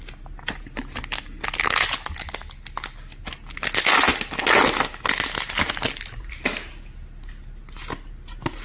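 A Magic: The Gathering booster pack's wrapper crinkling and tearing as it is ripped open, in several bursts, with a few light clicks.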